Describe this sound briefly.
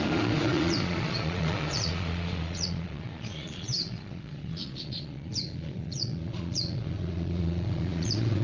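A young caged songbird chirping over and over, short high notes that each slide downward, coming singly and in quick clusters.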